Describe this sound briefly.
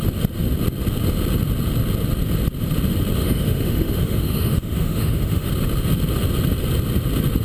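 Steady rushing wind noise from the airflow of a hang glider in flight buffeting the camera's microphone, deep and constant.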